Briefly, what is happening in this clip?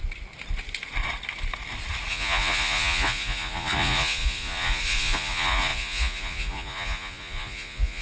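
Muffled rubbing, rustling and irregular knocks from a chest-mounted GoPro HD Hero in its housing as the rider shifts about with his bike.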